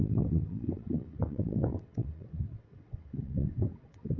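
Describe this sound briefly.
Low, uneven rumbling and rustling right at a phone's microphone, with a few faint clicks.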